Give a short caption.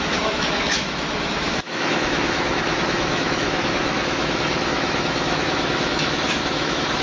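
An engine running steadily at a constant speed.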